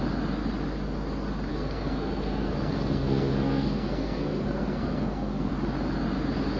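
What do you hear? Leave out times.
Hiller flying platform's engines and ducted-fan rotors running in a steady drone while it hovers, a low hum of several pitches under a rushing wash.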